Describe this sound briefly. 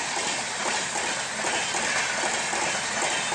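Express passenger train behind an electric locomotive passing close at speed, its wheels clattering rhythmically over the rail joints.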